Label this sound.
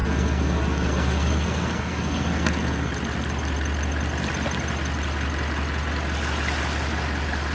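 engine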